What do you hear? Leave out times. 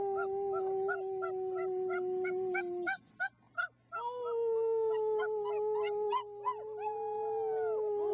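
Six-week-old German Shepherd puppies howling in wavering, high-pitched rising-and-falling cries over a person's long, low, steady howling note.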